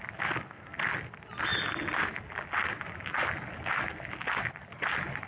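Footsteps at a walking pace, about two steps a second.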